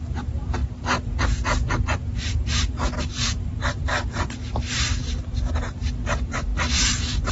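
Sharpie marker drawing on sketchbook paper: faint scratchy strokes, many short quick lines in an irregular rhythm.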